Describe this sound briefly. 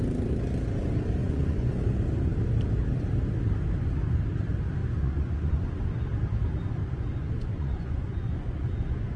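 Steady road traffic going by.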